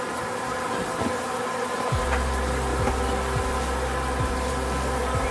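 Steaks sizzling steadily in butter in a cast-iron skillet on a gas burner, over a steady buzzing hum; a low hum joins about one and a half seconds in.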